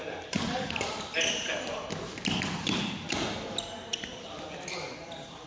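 Badminton play in an echoing gymnasium: a run of sharp racket hits on a shuttlecock and thuds of footwork on a wooden floor, about six in quick succession in the first half, over the chatter of voices in the hall.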